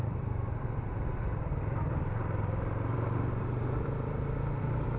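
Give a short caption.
Yamaha MT-03's 321 cc parallel-twin engine running at a steady cruise, heard from the rider's seat, with a near-constant engine hum that shifts only slightly in pitch.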